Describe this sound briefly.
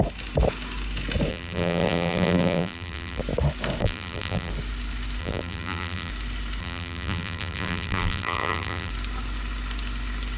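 Chopped garlic frying in oil in a stainless steel frying pan, stirred with a metal spoon that clicks and scrapes against the pan.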